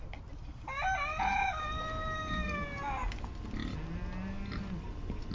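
A rooster crowing once: a long call that steps up and then holds and falls away, followed about three and a half seconds in by a shorter, lower call.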